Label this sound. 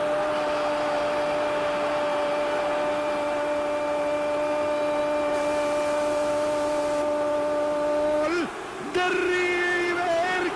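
commentator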